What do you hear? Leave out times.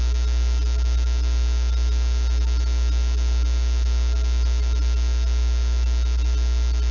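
Steady electrical mains hum with a buzz of overtones, unchanging throughout, and no other distinct sound.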